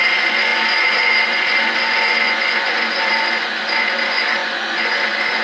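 Rockwell/Delta grinder running steadily, a machine whine with several held tones, while the stepper-driven slide and rotary holder move the end mill under the wheel just before grinding starts.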